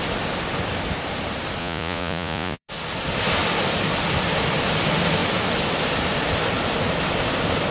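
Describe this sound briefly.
Ocean surf breaking and washing over a rocky shoreline, a steady rushing noise with three momentary drops to silence.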